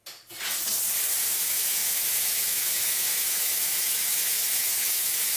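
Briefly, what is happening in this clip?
Andegu shower head spraying a full stream of water into a clear plastic container: a steady hiss of spray and splashing water.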